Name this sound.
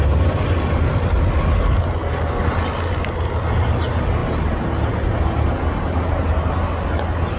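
engine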